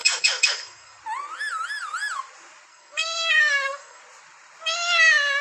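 Pet green parakeet calling: four quick falling chirps, then a wavering warble, then two longer drawn-out calls.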